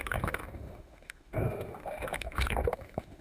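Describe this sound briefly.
Water noise on an underwater camera during a spearfishing dive, with scattered knocks.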